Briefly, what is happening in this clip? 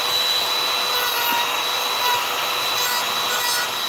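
Compact trim router running at high speed and cutting into a wooden carving, with a steady high whine over rough cutting noise.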